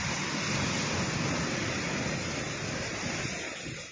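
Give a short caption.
Ocean wave breaking and washing in over shoreline rocks.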